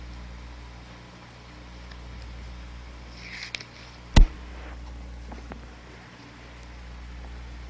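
Steady low mains hum and hiss of an old film soundtrack. About three and a half seconds in there is a short crackling rustle, followed by a single sharp click, the loudest sound, and a fainter click a little later.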